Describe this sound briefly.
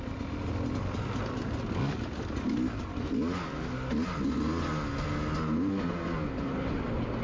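Dirt bike engine running under way, its pitch rising and falling repeatedly as the throttle is worked.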